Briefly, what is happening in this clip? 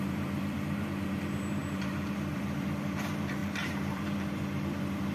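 Hitachi excavator's diesel engine running at a steady, unchanging speed.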